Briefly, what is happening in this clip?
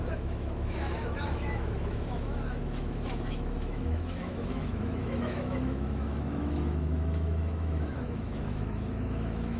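Dennis Trident 2 double-decker bus engine heard from inside the saloon, droning as the bus drives along.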